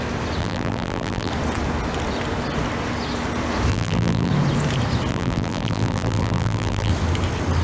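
Wind noise on the microphone, joined about halfway through by a louder low, steady mechanical hum.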